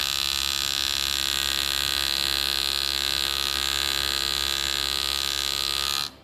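Jeweler's powered handpiece running steadily against a silver ring, then cutting off abruptly about five and a half seconds in.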